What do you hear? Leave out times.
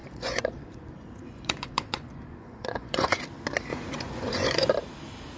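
Metal spoon scraping and clicking against a tin food tray and silicone bowls as wet cat food is scooped out.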